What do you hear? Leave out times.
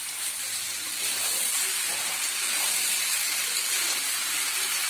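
Potato chunks sizzling in hot oil in a steel kadai while a spatula stirs and scrapes them, sautéing them with the spice masala.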